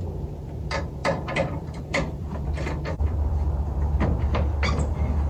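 Irregular metallic clicks and taps from a small ratchet wrench working the bolts of an RV's fold-out step assembly, about one every third of a second with short pauses. A steady low hum runs underneath from about three seconds in.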